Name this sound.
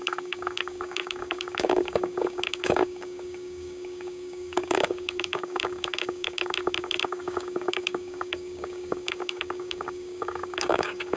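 clicks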